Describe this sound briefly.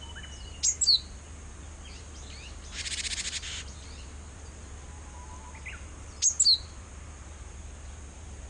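Japanese tit (Parus minor) calling close by.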